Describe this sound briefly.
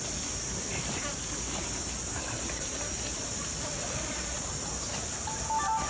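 Insect chorus in forest, a steady high-pitched drone.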